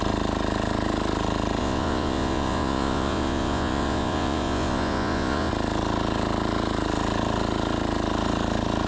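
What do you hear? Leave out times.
Diesel walk-behind tractor engine running steadily while tilling soil with rotary cutters, a continuous even engine note with no change in speed.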